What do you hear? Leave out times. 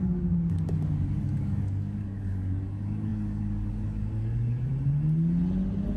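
Ferrari 812 Superfast's V12 engine running at low revs. Its note falls and settles low.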